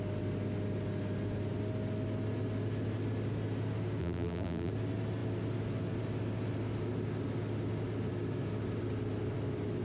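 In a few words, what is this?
pushback tug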